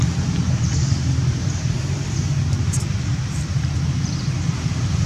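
Steady low rumble of outdoor background noise, with a few faint clicks around the middle.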